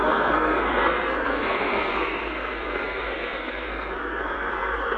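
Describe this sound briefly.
Portable shortwave receiver tuned to an empty frequency in the 11 m band, its speaker giving a steady loud hiss of static with faint wavering whistles coming and going; no station is coming through.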